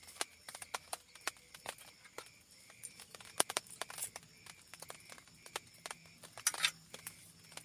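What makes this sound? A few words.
rain drips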